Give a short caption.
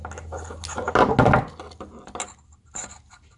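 Hands working a bundle of car-stereo harness wires close to the microphone: rustling, scraping and small clicks as wire ends are pinched and twisted.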